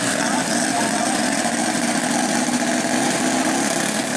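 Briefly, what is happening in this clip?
Drag-racing engines of a VW Beetle drag car and a Mitsubishi Lancer Evolution running at the starting line.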